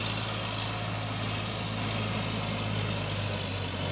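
Eicher 650 tractor's three-cylinder direct-injection diesel engine running steadily as the tractor drives through mud, a constant low hum with no change in speed.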